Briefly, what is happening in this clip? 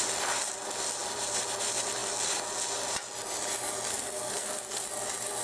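Fiber laser engraving deep into a metal buckle: a steady hissing crackle as the beam ablates the metal, over a low steady hum, the texture shifting a few times as the beam's pass changes.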